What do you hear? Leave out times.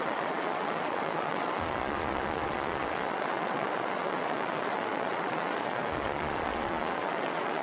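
Heavy rain pouring down onto a flooded street, a steady unbroken rush of splashing water with no letup.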